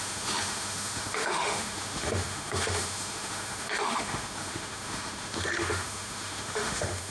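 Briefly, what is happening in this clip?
Chicken curry sizzling and simmering in a clay pot, a steady hiss throughout.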